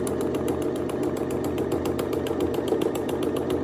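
Sewing machine stitching free-motion without thread, its needle punching through a paper pattern. It runs steadily: a hum with rapid, even needle strokes.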